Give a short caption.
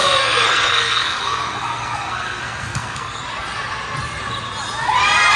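Players' shouts and calls echoing in a gymnasium during volleyball play.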